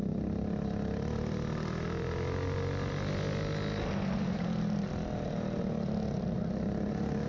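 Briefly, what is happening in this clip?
Go-kart engine at full throttle heard from on board.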